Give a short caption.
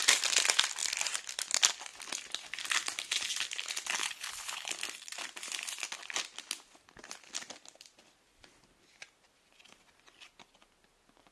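Foil wrapper of a counterfeit Pokémon booster pack crinkling and tearing as it is ripped open. A few short crinkles come first.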